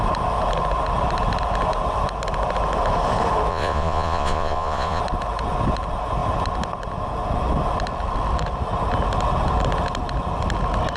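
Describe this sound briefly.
Riding noise picked up by a bicycle-mounted camera: wind rushing over the microphone and road bike tyres rolling on asphalt, a steady noise with many small clicks scattered through it.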